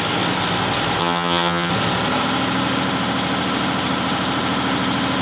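Cummins ISX15 diesel engine running steadily, its note changing about one and a half seconds in as fuel rail pressure climbs. The engine is being checked for a logged internal high-pressure fuel leak fault that is not happening at this moment.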